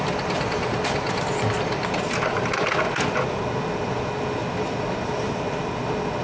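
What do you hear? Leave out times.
A steady faint hum of the print room.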